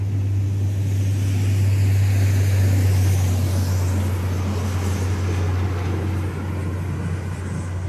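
Diesel engine of a PKP Energetyka rail maintenance vehicle running with a steady low drone as it passes. It grows louder to about three or three and a half seconds in, then slowly fades as the vehicle moves away.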